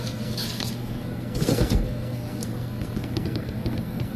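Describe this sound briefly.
Light clicks and taps of parts being handled while the laser machine's screen assembly is taken apart.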